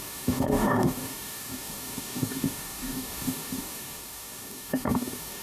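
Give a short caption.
Handling noise from a small stainless-steel multi-tool's pliers being worked on an arrow and its broadhead.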